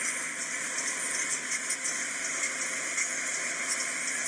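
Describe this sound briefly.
Automatic car-wash dryer blowers running, heard from inside the car cabin as a loud, steady, even rush of noise.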